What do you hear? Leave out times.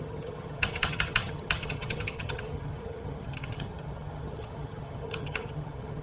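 Computer keyboard typing in short bursts.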